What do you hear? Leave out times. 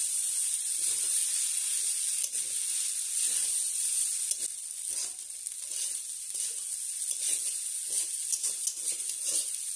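Rice and Maggi noodles sizzling in a hot pan while a metal spatula scrapes and stirs them, with frequent short scrapes over a steady sizzle.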